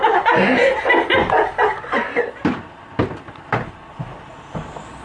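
A woman laughing for about two seconds, then three or four separate sharp knocks with quiet between them.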